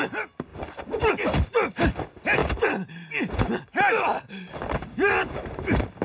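Men grunting, crying out and groaning with effort and pain in a hand-to-hand kung fu fight, one short cry after another, with a few punch and body-blow thuds between them.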